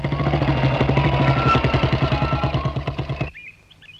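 Motorcycle engine running with an even, rapid beat as the bike rides in, then switched off about three and a half seconds in.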